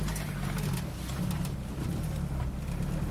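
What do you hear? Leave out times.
Mitsubishi L300 4x4 van's 2.4-litre 16-valve petrol engine running steadily as the van drives, heard from inside the cab, with a few light knocks and rattles.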